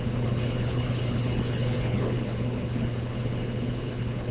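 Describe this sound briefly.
Steady low machine hum, like running cooling fans, with a faint constant high whine over it.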